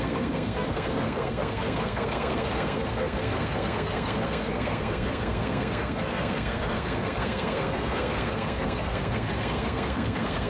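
L 509, an 1877 2-4-0 side tank steam locomotive, running on the line, heard from its footplate: a steady, loud mechanical rumble and clatter of the engine and its wheels on the track.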